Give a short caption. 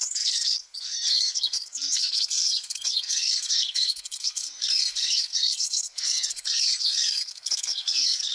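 Bird-lure recording of small songbirds calling without a break: a dense stream of rapid, high-pitched chirps and twitters, many overlapping. These are calls used to lure the kolibri ninja sunbird and the sepah raja (scarlet minivet).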